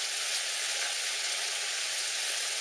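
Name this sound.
rain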